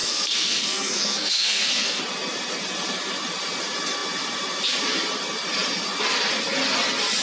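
Solventless laminator machinery running in the factory: a steady hum with faint whining tones. Several short hissing bursts break it, the loudest about a second in, just after a falling whistle-like glide.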